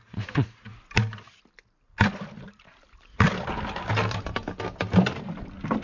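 A plastic five-gallon bucket dipped into a shallow puddle, with a few knocks and splashes at first. About three seconds in, a steady gurgle starts as water runs into the tipped bucket.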